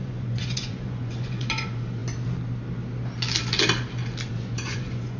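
Knives and forks scraping and clinking on ceramic plates as food is cut, a string of short faint scrapes with the loudest about three and a half seconds in.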